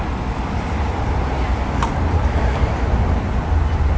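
Steady low rumble of an idling vehicle engine under a constant wash of outdoor street noise, with one faint click about two seconds in.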